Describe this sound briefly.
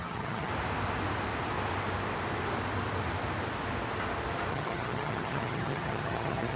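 A train rolling along the rails.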